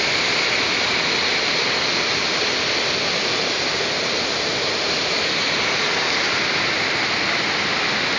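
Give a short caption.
Steady rush of water from the creek in the canyon below, an even hiss that does not change, with a few faint ticks.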